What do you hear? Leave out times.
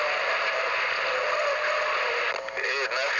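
CB radio receiver on sideband.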